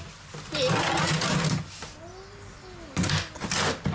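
Freshly caught live fish, snakeskin gourami and snakehead, flopping in a container: several sharp knocks and thuds, with a second of slapping and rustling about a second in.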